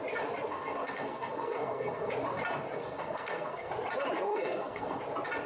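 Fabric inspection and measuring machine running as it rewinds a roll of lining fabric over its rollers, a steady mechanical hum with sharp clicks at uneven intervals of roughly a second.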